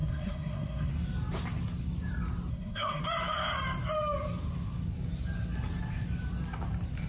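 A rooster crowing once, about two and a half seconds in, over a steady high-pitched insect trill.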